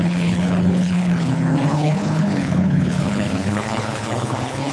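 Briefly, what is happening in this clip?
Demolition derby cars' engines revving as the cars drive around a dirt arena. Several engine notes overlap and keep rising and falling with throttle.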